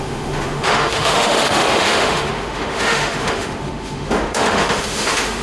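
Bakery work sounds over a steady machine hum: a rush of noise about half a second in, then a sharp clatter of a metal baking tray a little after the middle, followed by a few lighter knocks.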